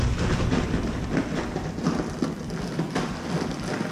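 Plastic packaging crinkling and rustling as new faucet parts are unwrapped by hand, a dense run of small crackles.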